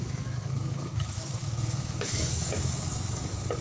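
Butter melting and sizzling in a wok while a wooden spatula stirs and scrapes it, with a few light knocks of the spatula against the pan.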